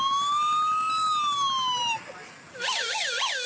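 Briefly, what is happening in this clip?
A plastic toy whistle blown to imitate a vehicle siren: a long wail rising and falling in pitch.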